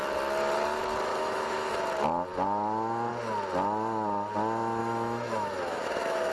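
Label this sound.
leaf blower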